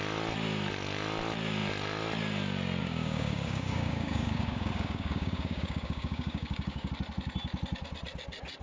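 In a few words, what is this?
scooter engine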